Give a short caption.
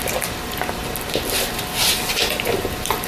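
Dog gnawing a white bone-shaped chew toy.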